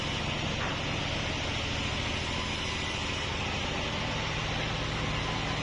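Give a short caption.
Steady drone of sawmill machinery running, with a strong hiss over a low hum.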